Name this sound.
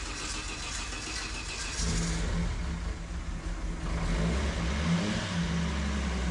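car engine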